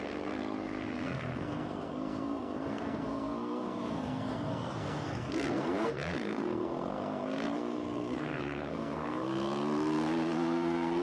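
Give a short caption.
Motocross dirt bike engine heard from the bike itself while riding the track, revving up and down with the throttle and gear changes.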